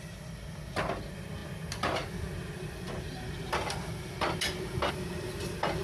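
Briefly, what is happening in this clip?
Long metal spatulas scraping and clanking against large steel woks as food is stirred, irregular sharp knocks over a steady low rumble.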